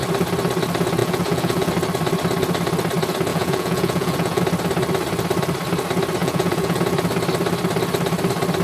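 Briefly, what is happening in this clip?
CNY portable computerized embroidery machine stitching out a design, running steadily at a fast, even stitch rate as the embroidery arm moves the hoop, with a faint steady whine over the needle rhythm.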